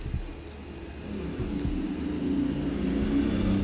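A low rumble from an unseen background source, with a faint hum that grows stronger toward the end. Two faint clicks, about one and two seconds in, fit keyboard presses paging through router output.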